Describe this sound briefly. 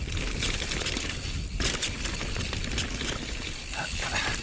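Riding noise from a 2020 Rocky Mountain Slayer full-suspension mountain bike coming down a dirt singletrack: a steady rumble of wind and tyres on the ground, with frequent clicks and rattles from the bike over bumps.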